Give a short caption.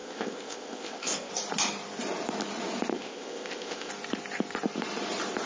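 New Zealand White rabbit eating from a steel bowl: irregular small clicks and crunches of chewing and of contact with the bowl.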